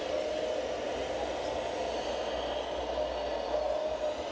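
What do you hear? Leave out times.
Radio-controlled model hydraulic excavator and dump truck running: a steady motor and hydraulic-pump whine, its pitch repeatedly rising and falling as the machines work.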